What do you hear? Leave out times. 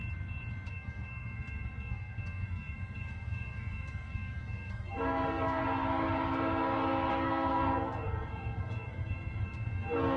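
Leslie RS-3L air horn on a Norfolk Southern C40-8W freight locomotive sounding the grade-crossing signal: two long blasts, a short one and a long one.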